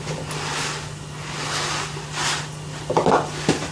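Dry rice poured from a cardboard box into a pot in a few soft, hissing pours. Two sharp knocks follow a little after two and a half seconds in.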